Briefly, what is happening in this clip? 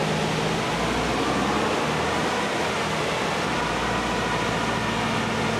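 Air-cooled Volkswagen flat-four engines run up under load on a chassis dynamometer. A Beetle's engine climbs steadily in pitch through a power run.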